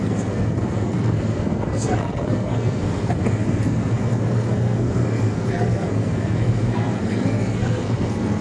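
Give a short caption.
A ship's engines and machinery running: a steady low drone with a constant rushing noise over it.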